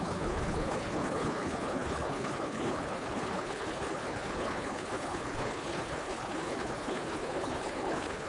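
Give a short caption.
Steady heavy rain, an even hiss with a low rumble of thunder underneath.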